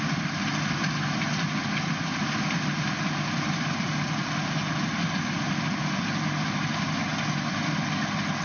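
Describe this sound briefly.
New 200 Turbo Srikosak tracked combine harvester running steadily while cutting rice, its engine giving a strong, even low hum.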